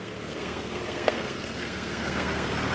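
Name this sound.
tyre deflation, car engine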